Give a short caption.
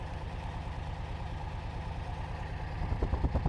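A 2003 Ford E350's 7.3-litre Power Stroke turbo diesel V8 cold-starting at about −16 °C after under an hour on the block heater.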